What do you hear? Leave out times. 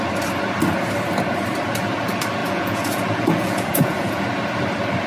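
Strawberries being set down one at a time on a glass plate.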